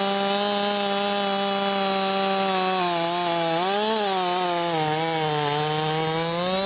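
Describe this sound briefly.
Two-stroke gasoline chainsaw cutting through a thick log at high revs, its engine note wavering under load.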